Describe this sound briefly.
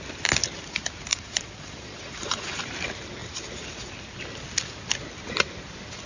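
Dry leaf litter and thin sticks rustling and crunching under hands as a stick trap is set into the forest floor, in two bursts.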